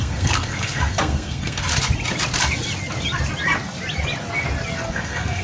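Outdoor ambience of birds chirping, with scattered sharp clicks and a low rumble of wind or handling noise on the microphone.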